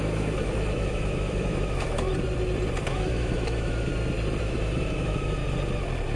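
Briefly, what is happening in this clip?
Kawasaki Z900RS inline-four engine running through its stock full exhaust system while riding.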